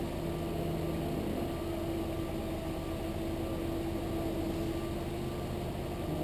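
Concrete mixer truck's diesel engine running steadily at a constant speed, with a steady hum, while it discharges concrete down its chute.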